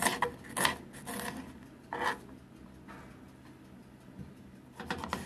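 Kitchen knife chopping green chillies against a plastic cutting board: a few separate cuts, a quiet stretch, then a quick run of cuts near the end.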